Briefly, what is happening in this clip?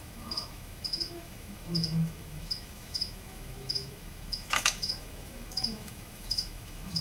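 Cricket chirping faintly.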